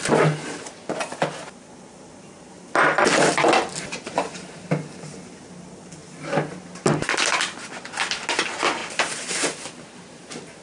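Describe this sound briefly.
Unpacking an espresso machine's parts: plastic wrapping rustling, and cardboard and glass cups being handled and set down with knocks and clinks, in clusters with short pauses between.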